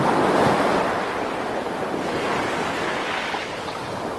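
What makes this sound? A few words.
waves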